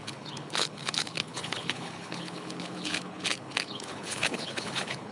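Cardboard packing being cut with a utility knife and pulled off a folded golf push cart's frame: irregular crackling and scraping with scattered sharp clicks.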